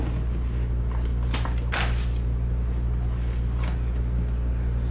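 Hands opening a black cardboard box, its lid sliding and scraping off with a few light taps, the loudest about two seconds in, over a steady low hum.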